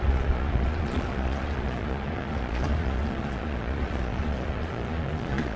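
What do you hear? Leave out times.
Wooden chopsticks stirring and lifting jjajangmyeon noodles through black bean sauce in a bowl: soft wet mixing sounds with a few faint clicks, over a steady low room hum.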